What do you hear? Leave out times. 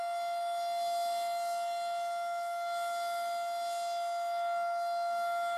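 Federal Signal Model 7 outdoor warning siren sounding its steady alert signal during a test: one continuous tone held at an unchanging pitch.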